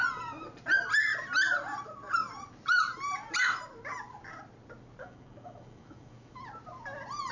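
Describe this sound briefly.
A litter of three-week-old puppies whimpering and yipping in short, high, wavering calls, several at once in busy spells with quieter gaps between.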